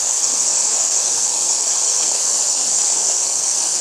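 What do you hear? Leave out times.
Steady rushing of a shallow woodland stream over stones, an even high hiss.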